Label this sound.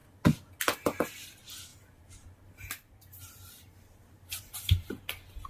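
clicks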